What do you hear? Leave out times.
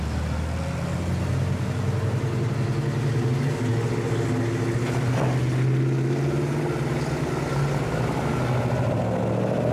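Classic cars and pickup trucks driving past one after another, their engines running continuously and rising and falling in pitch as each one passes and pulls away.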